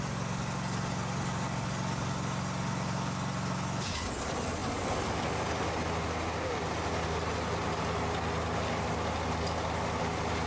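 Hustler Super Z zero-turn mower's engine running steadily just after start-up, with a broad rushing noise over the engine note. The note shifts slightly about four seconds in. The mower runs on freshly replaced spindle and idler bearings, with no bearing noise.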